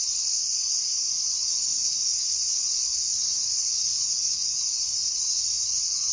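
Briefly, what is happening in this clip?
Steady, high-pitched shrill chorus of insects, unbroken and unchanging in level.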